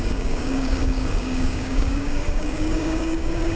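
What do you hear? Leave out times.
Wind rushing over the microphone and the rumble of a mountain bike's tyres rolling down an asphalt road.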